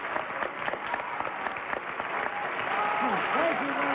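Studio audience applauding steadily, with voices rising over the clapping in the last second.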